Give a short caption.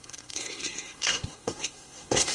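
Plastic parts bags crinkling in irregular bursts as a hand rummages through a cardboard kit box.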